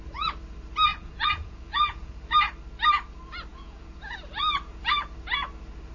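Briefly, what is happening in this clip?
Basset hound puppies yipping and barking in play: short, high calls in runs of several at a time.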